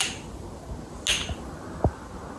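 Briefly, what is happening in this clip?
Metal teaspoon clinking against a small double-walled glass espresso cup while stirring the espresso: about a dozen light, sharp, irregular clicks.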